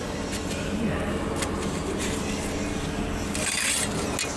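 Thin aluminium parts being handled on a sheet-metal bench: a short scraping rustle about three and a half seconds in, then a sharp metallic clink, over a steady workshop hum.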